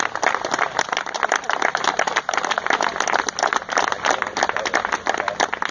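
A few people clapping their hands in steady, irregular applause.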